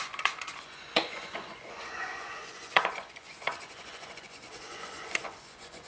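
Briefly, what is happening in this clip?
Cloth rubbing over a small controller keypad circuit board as it is wiped clean with rubbing alcohol.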